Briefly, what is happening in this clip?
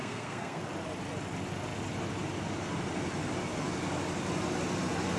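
Classic cars driving slowly past one after another, their engines running at low speed and swelling as each one comes near.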